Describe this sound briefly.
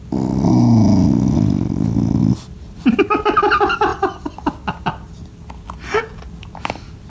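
Chow Chow growling low while guarding a piece of beef from a reaching hand.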